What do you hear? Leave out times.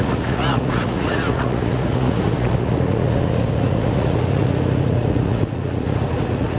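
Honda CB500X's parallel-twin engine running steadily under way, heard from on board with wind noise on the microphone.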